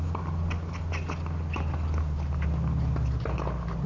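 Outdoor tennis court sounds between points: scattered light taps and clicks at irregular intervals over a steady low rumble.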